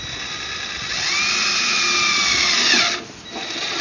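Cordless drill driving a screw through the metal roofing and vent flange: the motor whine rises, holds steady for about two seconds, then winds down about three seconds in. Near the end there is a click and the drill starts again, much louder.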